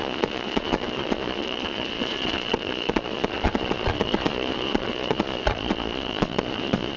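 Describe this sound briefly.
Aerial fireworks display: shells bursting in a dense, continuous barrage of sharp bangs and crackling, with a steady high-pitched hiss underneath.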